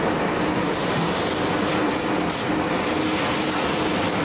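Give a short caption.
Double cap ridge roll forming machine running, with painted steel sheet feeding through its forming rollers.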